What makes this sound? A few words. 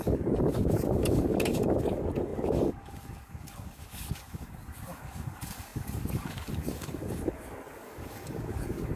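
wind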